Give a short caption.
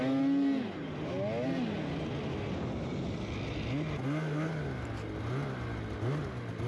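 Snowmobile engine under way, its pitch rising and falling again and again with the throttle.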